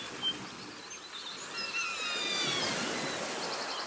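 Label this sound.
ocean waves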